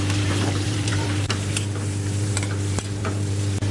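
Mutton curry sizzling in a stainless steel pan as a steel ladle stirs and scrapes through the gravy, with a few sharp clinks of the ladle against the pan. A steady low hum runs underneath.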